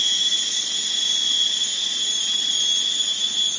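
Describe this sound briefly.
Forest insect chorus: a steady, shrill, high-pitched trilling at several pitches at once.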